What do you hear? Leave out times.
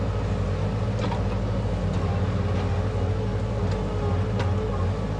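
Engine of earthmoving machinery running steadily, with a few sharp knocks now and then.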